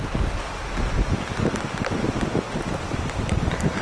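Wind buffeting the camera microphone on a windy day: an uneven low rumble that swells and drops with the gusts.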